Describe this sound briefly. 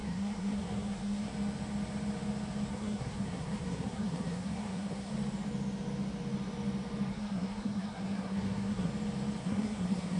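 Solaris Urbino III 12 city bus's diesel engine running as the bus drives, heard from inside the passenger cabin.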